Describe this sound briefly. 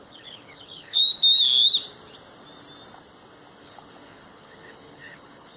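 A bird calling in short bursts of quick high notes.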